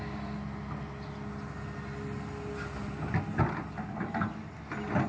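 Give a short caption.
LiuGong hydraulic excavator's diesel engine running steadily while the bucket digs into and lifts a load of soil.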